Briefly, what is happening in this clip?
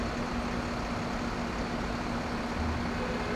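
Large coach bus's diesel engine idling, a steady heavy rumble with a constant hum.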